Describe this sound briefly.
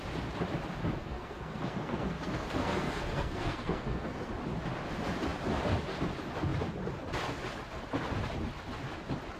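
Strong wind buffeting the microphone in gusts: a loud, low rumble that rises and falls unevenly.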